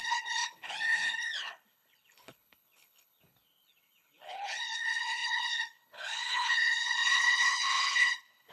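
A pig squealing loudly as it is caught and held by its legs. Two squeals at the start, a pause of about two and a half seconds, then three long, high squeals one after another.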